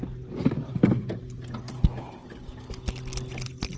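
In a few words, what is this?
boat knocks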